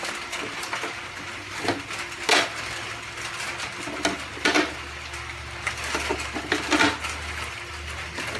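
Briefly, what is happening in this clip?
Two halves of a plastic concrete bench-leg mold being handled and fitted together.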